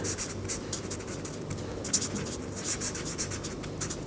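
Red marker pen writing on paper: faint, quick scratchy strokes as a word is handwritten.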